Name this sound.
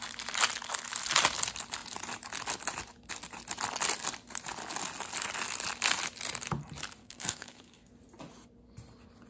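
plastic bag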